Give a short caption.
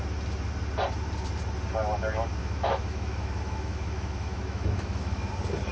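Fire engine's diesel engine idling steadily, heard from inside the apparatus, with scattered clanks and clicks of doors and equipment.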